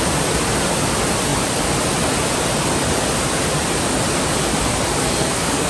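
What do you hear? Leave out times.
Steady, even rushing noise of flowing water, with no distinct events.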